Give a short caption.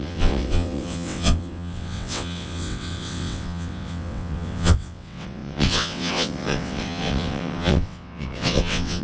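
A Nomad RootSlayer digging shovel cutting a plug in lawn soil and roots, picked up through the camera mounted on the shovel. A dozen or so sharp jabs of the blade come at uneven intervals, with scraping and crunching of soil and leaves between them.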